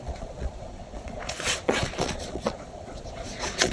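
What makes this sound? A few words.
book pages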